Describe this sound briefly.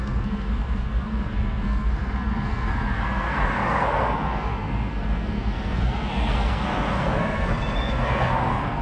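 Steady low wind rumble buffeting the microphone of a bike-mounted camera while cycling, with a few vehicles swelling up and fading away as they pass.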